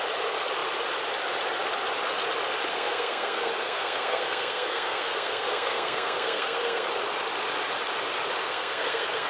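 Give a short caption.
Shallow river running over stones and rocks in riffles: a steady, even rush of water.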